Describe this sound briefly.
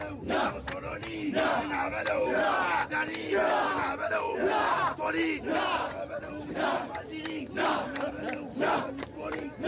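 A crowd of men shouting a rhythmic call-and-response war chant over and over, with many sharp claps among the voices.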